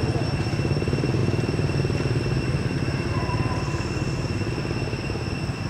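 An engine running steadily, a low fluttering rumble, with a steady high-pitched whine above it.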